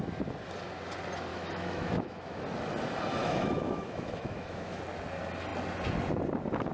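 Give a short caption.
The Kubota 3.3-litre four-cylinder turbo diesel engine of a 2002 Thomas Pro Tough 2200 skid steer running, its sound rising and falling in strength.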